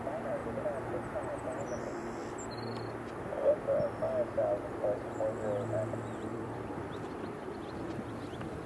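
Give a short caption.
Boeing 767-200's twin jet engines at takeoff thrust.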